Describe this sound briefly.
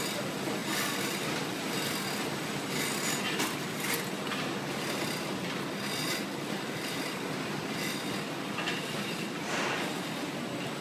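Automatic milk-candy packaging machine running: a steady mechanical noise from its bowl feeder and chain conveyor.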